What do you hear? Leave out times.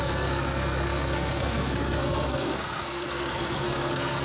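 John Deere 5310 tractor's three-cylinder diesel engine running steadily, heard from the driver's seat while the tractor pulls a laser land leveller across a field.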